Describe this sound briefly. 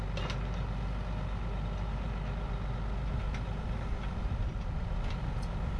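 Tractor diesel engine, likely the Zetor 7245, running steadily throughout, with a few sharp knocks or clanks over it at irregular moments.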